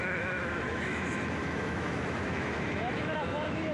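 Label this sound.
road noise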